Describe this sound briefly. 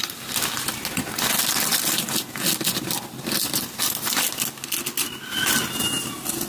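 Plastic wrapper crinkling and rustling as soft butter is squeezed out of it into a ceramic bowl, with many irregular light clicks.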